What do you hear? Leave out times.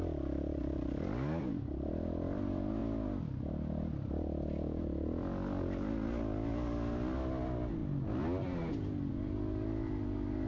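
Motocross bike engine heard from on the bike, revving hard and dropping back over and over as the throttle is worked through the track's corners, jumps and gear changes, with the rattle of the bike over rough ground.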